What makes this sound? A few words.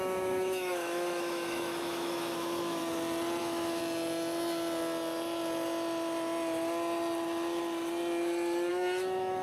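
router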